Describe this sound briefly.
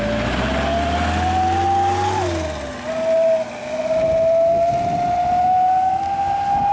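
A road vehicle's engine accelerating with a whining note that climbs in pitch.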